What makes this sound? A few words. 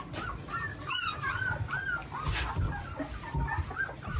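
puppy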